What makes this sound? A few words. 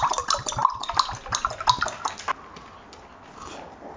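pouring liquid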